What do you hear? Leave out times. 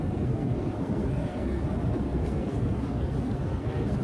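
Busy underground metro station ambience: a steady low rumble with the general noise of passengers moving through the hall.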